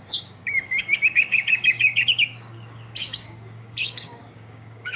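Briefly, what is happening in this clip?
Oriental magpie-robin singing loudly: sharp, high separate notes mixed with dense trilled phrases.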